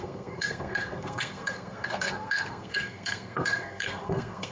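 Metal spoon and wooden pestle knocking against a clay mortar as green papaya salad is mixed: a string of irregular sharp clinks, each with a short ring, and a heavier thud about three and a half seconds in.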